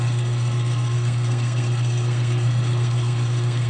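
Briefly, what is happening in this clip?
Metal lathe running steadily with a strong low hum while turning a PVC pipe fitting.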